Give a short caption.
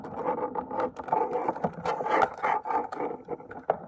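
Plastic toy packaging handled close to the microphone as small figures are pushed out of it.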